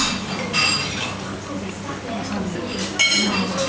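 Metal cutlery clinking against ceramic plates and glassware during a meal, several separate clinks with a short ring, the loudest about two and a half seconds in.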